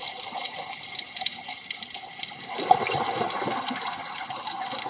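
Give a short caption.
Scuba diver breathing through a regulator underwater.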